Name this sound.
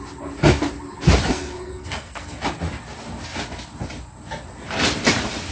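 handling noise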